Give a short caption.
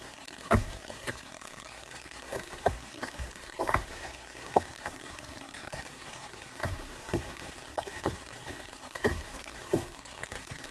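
Water slapping and knocking against a kayak's hull at sea.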